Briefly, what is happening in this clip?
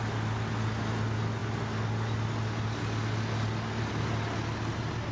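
Heavy diesel engines of a road paver and the dump truck feeding it running steadily, a constant low engine hum.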